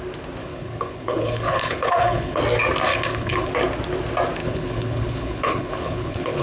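Slotted wooden spatula stirring and scraping almonds and pistachios around a nonstick pot in a little hot ghee, with light sizzling as the nuts roast. The irregular scrapes and clicks start about a second in.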